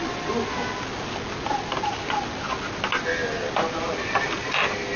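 A few scattered sharp clicks and taps from a cat's paws stepping about a desktop and on a computer mouse, the loudest about three-quarters of the way through.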